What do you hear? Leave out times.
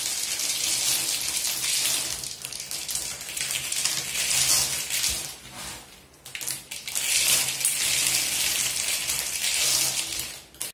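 Dry rustling and scraping as matchsticks are handled over a cloth and worked into a glass bottle, coming in long swells.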